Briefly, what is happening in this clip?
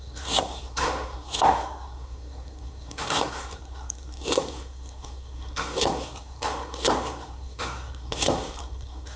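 Kitchen knife chopping long beans into small pieces on a thick round wooden chopping board.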